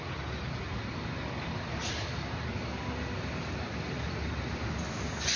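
Large diesel bus engine idling with a steady low rumble, with two short hisses of compressed air from the bus's air system: a faint one about one and a half seconds in and a louder one near the end.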